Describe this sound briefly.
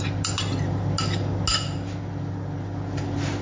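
Sharp clinks and taps of a yogurt container against a glass mixing bowl as the yogurt is tipped and scraped in.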